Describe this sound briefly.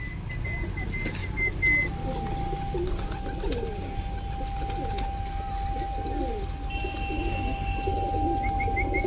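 A flock of fancy pigeons cooing all together, with repeated short high chirps from smaller birds above them and a few long steady high tones in the background.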